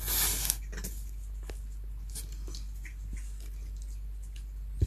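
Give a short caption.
Kittens' claws catching and scratching on a fleece blanket as they move about and groom, giving soft rustles and scattered small clicks, with a steady low hum underneath.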